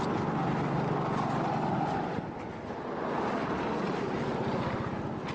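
Steady outdoor background noise, with a faint low hum during the first two seconds.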